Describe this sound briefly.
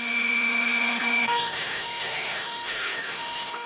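A combination woodworking machine's jointer running.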